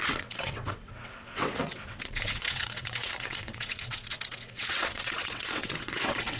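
Foil wrapper of a hockey card pack being torn open and crinkled by hand: an irregular run of crackles, with two louder crinkles near the end.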